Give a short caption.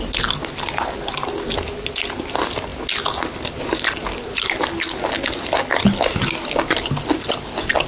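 A person eating Ijebu egusi soup and fufu by hand, chewing with frequent irregular wet smacks and clicks from the mouth.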